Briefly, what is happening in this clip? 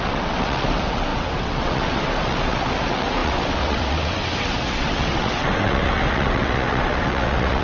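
Heavy rain pouring down, a dense steady hiss with a low rumble underneath.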